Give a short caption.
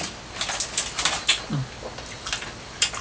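People chewing mouthfuls of burger.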